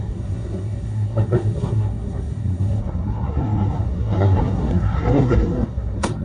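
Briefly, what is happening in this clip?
Interior running noise of a Kintetsu Hinotori express train: a steady low rumble with a few light clicks.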